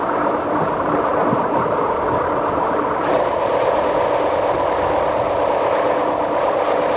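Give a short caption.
Metre-gauge train running along the line, heard from the driver's cab.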